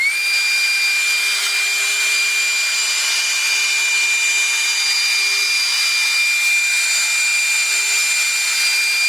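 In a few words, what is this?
CNC router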